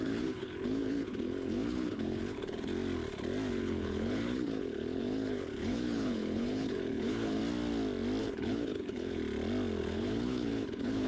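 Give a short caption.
2019 KTM 300 XC single-cylinder two-stroke dirt bike engine under constant throttle work at low speed, revving up and falling back over and over.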